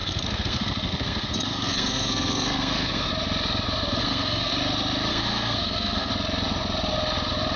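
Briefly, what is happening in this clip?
The single-cylinder four-stroke engine of a 2006 Husaberg FE550e dirt bike running under way on a rough trail, its pitch shifting with the throttle, with occasional knocks from the suspension and chassis over bumps.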